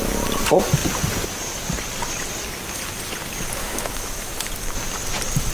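A man's short startled cry of "oh!", then faint outdoor background noise with a few light clicks.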